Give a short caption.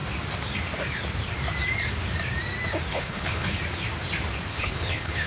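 Hens in a run calling softly: a faint, steady stream of short high clucks and chirps.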